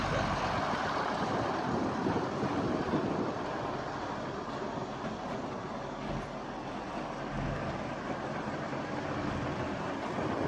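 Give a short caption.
International Harvester 4386 articulated four-wheel-drive tractor's diesel engine running steadily.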